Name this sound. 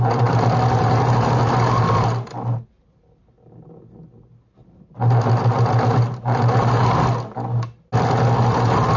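sewing machine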